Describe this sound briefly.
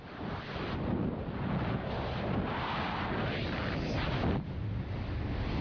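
Freefall airflow rushing over a skydiver's helmet-mounted camera microphone.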